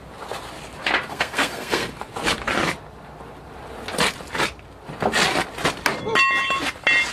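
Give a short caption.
The bench seat of a 1985 Ford F-150 being wrestled out of the cab.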